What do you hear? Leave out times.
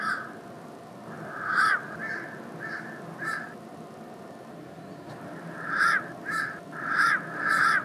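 Crows cawing.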